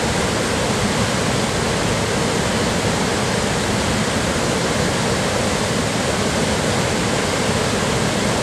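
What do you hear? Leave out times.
A wide waterfall pouring steadily over a ledge into a rocky gorge, with the river rushing below it: an even, unbroken rush of water.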